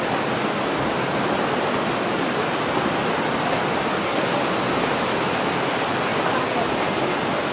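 Waterfall in a rock gorge, a steady rush of falling water.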